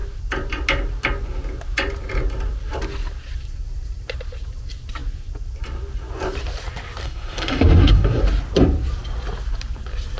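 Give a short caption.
Clicks, rustling and knocks from a clamp meter and test leads being handled against a furnace cabinet.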